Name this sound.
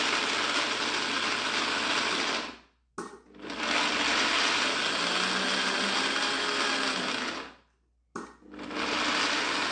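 food processor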